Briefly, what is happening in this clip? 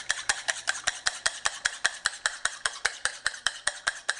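Egg mixture being beaten by hand in a stainless steel mixing bowl.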